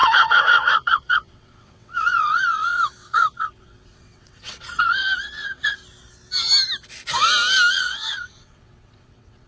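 A high-pitched, wavering crying wail, the well-known sobbing meme sound, in four bursts with short breaks between them.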